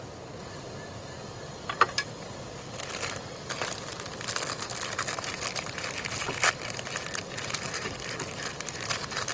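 A small camping gas stove burner hissing steadily, with a plastic instant-noodle packet crinkling and tearing as it is handled and opened from about two seconds in.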